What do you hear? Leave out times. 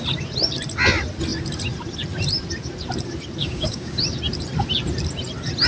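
Grey francolin (teetar) chicks giving short, high peeps, faint and scattered irregularly, with a few sharp clicks.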